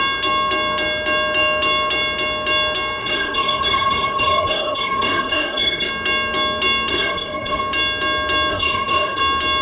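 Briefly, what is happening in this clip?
Diesel locomotive approaching.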